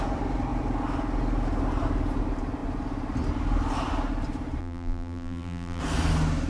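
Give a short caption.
An Iveco Eurocargo lorry's engine running steadily with low road rumble, heard from inside the cab while driving.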